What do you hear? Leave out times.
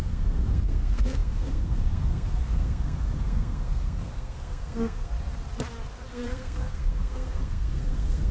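Honeybees buzzing around an open hive as frames are lifted out, a dense steady drone with wavering tones from bees flying close by. Underneath there is a low rumble, and a few light knocks come from the frames being pried loose.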